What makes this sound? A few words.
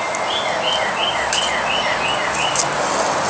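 cardboard box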